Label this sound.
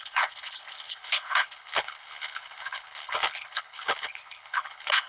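ratchet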